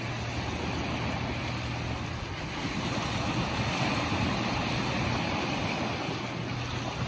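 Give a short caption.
Small waves washing and breaking on a sandy, pebbly shore, a steady surf noise that swells and eases gently.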